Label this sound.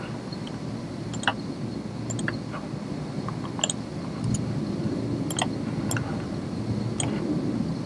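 computer mouse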